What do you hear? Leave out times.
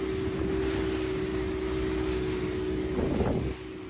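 Motorboat engine running at speed with a steady hum, mixed with wind noise on the microphone.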